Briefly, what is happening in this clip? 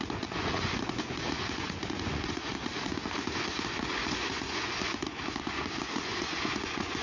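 Aerial fireworks going off in a dense barrage.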